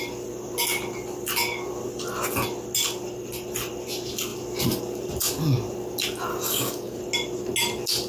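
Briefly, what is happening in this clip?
A metal spoon clinking and scraping against a ceramic bowl in many short, irregular clicks.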